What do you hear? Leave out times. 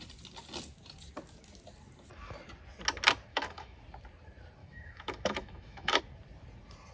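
Scattered clinks, knocks and taps of knives, bowls and plates on a wooden table during food preparation.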